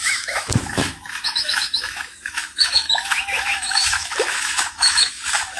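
Small birds chirping, a busy run of short, high chirps and trills, with one sharp click about half a second in.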